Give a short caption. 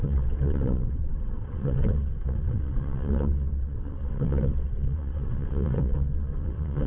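Sculling boat moving through water under oar.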